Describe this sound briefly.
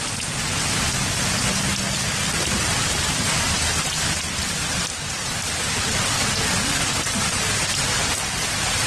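Heavy rain falling steadily: a dense, even hiss peppered with many small drop hits.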